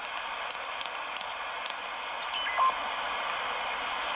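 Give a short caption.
Radio Shack HTX-10 10-meter transceiver's receiver hissing on upper sideband as the dial is tuned across an empty band.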